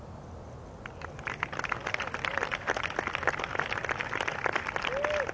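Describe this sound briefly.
Golf gallery clapping and cheering for a holed winning putt.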